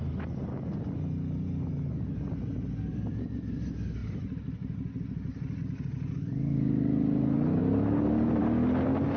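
Motorcycle engine running steadily under way, then accelerating about six and a half seconds in, its note rising and getting louder.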